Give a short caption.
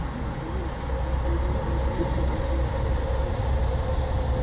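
Road traffic at a city intersection.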